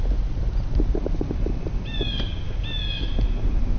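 A songbird calling twice, each call a short falling whistle, over a steady low rumble. A brief run of short crackles comes about a second in.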